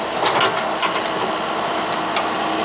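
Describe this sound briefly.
Komatsu PC78MR-6 compact excavator's diesel engine running steadily while its hydraulic bucket digs, with frequent sharp clanks and scrapes of the steel bucket against rocks and rubble coming in clusters.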